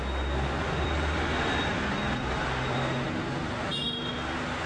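Steady road-traffic noise with a low engine hum, and a brief high tone about four seconds in.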